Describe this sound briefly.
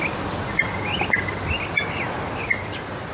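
Small birds chirping and calling over faint outdoor background noise.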